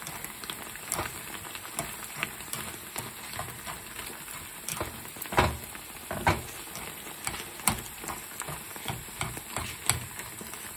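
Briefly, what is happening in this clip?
Canned tuna, bell peppers and onion frying in a nonstick skillet with a steady sizzle, stirred with tongs that click and scrape against the pan at irregular moments.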